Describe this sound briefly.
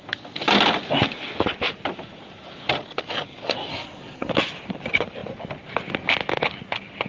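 Handling noise around a plastic crate: scattered light knocks, clicks and rustles.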